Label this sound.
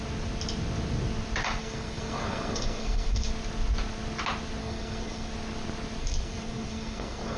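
computer mouse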